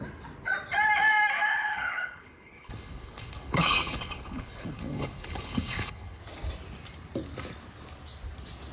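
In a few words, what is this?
rooster; ladle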